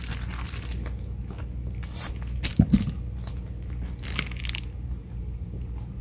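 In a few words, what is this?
foil tape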